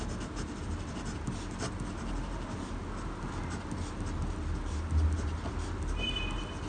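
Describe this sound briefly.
Pen scratching faintly across paper in quick irregular strokes as cursive handwriting is written.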